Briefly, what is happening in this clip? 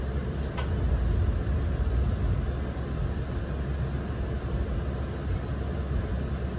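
Cabin noise aboard a moving 2007 New Flyer D35LFR diesel transit bus: its Cummins ISL engine and road noise make a steady loud rumble.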